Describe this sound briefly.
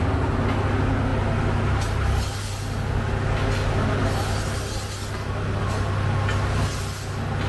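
Street traffic ambience.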